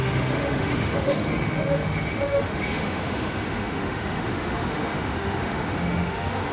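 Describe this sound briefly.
Steady city traffic noise heard from above the street.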